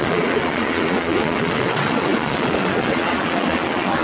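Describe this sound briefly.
Underground cave stream rushing and splashing over rocks close by.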